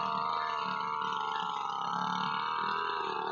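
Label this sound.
brush cutter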